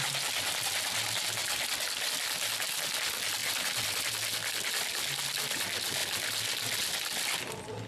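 Cocktail shaker full of ice being shaken hard: a loud, fast, continuous rattle of ice against the shaker that stops near the end.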